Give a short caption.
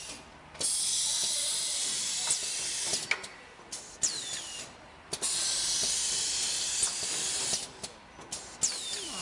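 Pneumatic cup filling and sealing machine cycling.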